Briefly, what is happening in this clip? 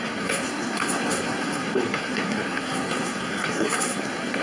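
Cutlery clicking against food trays at a meal: a fork tapping and scraping in a takeout tray, a dozen or so short, sharp clicks scattered over a steady hiss.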